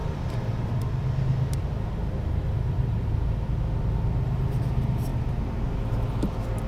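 Steady low background rumble, with a few faint light ticks from handling the plastic base of the rooftop air conditioner.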